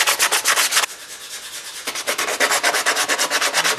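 Sandpaper rubbed by hand along a curved hardwood bow-knife frame, fast back-and-forth strokes about six a second. The strokes pause about a second in and start again about a second later.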